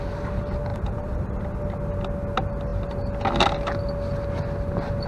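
Outdoor harbour ambience: a steady hum over a low rumble, with a few light clicks and a short clatter of handled gear about three and a half seconds in.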